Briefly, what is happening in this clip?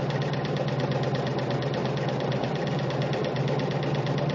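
Domestic sewing machine running fast and steady, its needle stitching through a layered quilt under a free-motion quilting foot.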